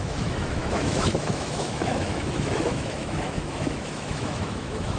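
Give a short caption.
Wind buffeting the microphone over sea waves washing against the concrete tetrapod blocks of a breakwater.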